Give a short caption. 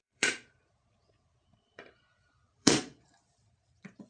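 A machete striking a coconut.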